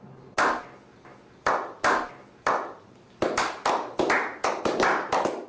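Slow clap from a small group of men. Single claps come about a second apart, then speed up into quicker, overlapping clapping about three and a half seconds in.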